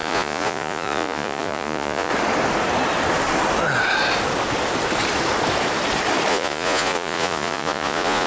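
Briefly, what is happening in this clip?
Sea swell washing over the rocks, a steady rushing with some wind on the microphone.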